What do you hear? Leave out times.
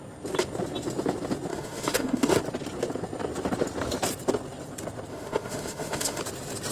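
Plastic shell of a canister vacuum cleaner being handled and fitted back together.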